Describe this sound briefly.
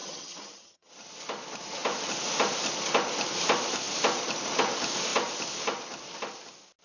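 Brass rifle-case manufacturing machinery in a run of short clips that cut off abruptly one after another: brass cases rattling in a case feeder.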